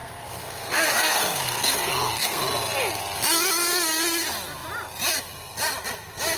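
Team Associated MGT 8.0 nitro RC monster truck's small glow-fuel engine revving up and down as the truck accelerates over dirt, rising sharply about a second in, holding a high wavering pitch for about a second midway, then a few short throttle blips near the end.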